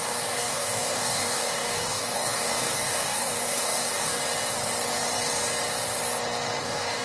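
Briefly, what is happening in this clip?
Small benchtop wood lathe running with a steady motor hum while a hand-held turning tool scrapes and rasps against the spinning wooden handle blank.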